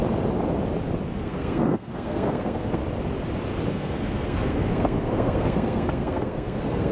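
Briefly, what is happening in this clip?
Loud wind buffeting the camera microphone during a parachute descent under an open canopy.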